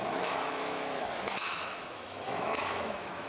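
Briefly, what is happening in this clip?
Brabus 700 E63's twin-turbo V8 being revved several times through its exhaust, each rev rising and falling back to a steady idle in between.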